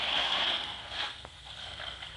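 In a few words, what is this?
tent fabric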